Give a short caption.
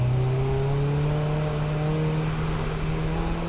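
2004 Mazda Miata's four-cylinder engine under hard driving on an autocross course.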